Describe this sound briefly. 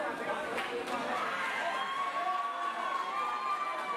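Crowd cheering and shouting.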